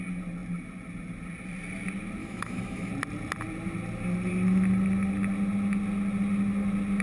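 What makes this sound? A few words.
vehicle engine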